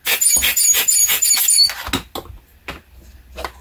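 A rubber air-blower bulb squeezed in a quick run of puffs over about a second and a half, each a short hiss of air with a thin squeaky whistle, blowing dust off a telescope finder's lens. A few light clicks of handling follow.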